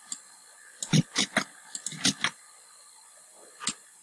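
Computer keyboard keys and mouse buttons clicking while text is selected, copied and pasted: about eight separate clicks, most of them in a quick cluster between one and two and a half seconds in, and one more near the end.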